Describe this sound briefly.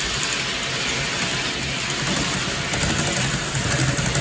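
N-gauge model train running along the track: a dense rattle of small wheels clicking over the rail joints.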